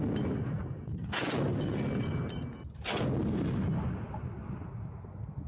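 Heavy truck-mounted cannon firing: three loud reports about a second and a half apart, each followed by a long rolling rumble of echo.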